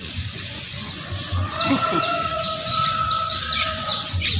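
A bird calling a fast run of short descending chirps, about three a second, starting about one and a half seconds in. A long steady tone sounds under it for a couple of seconds. Dull low thumps come throughout and are the loudest sounds.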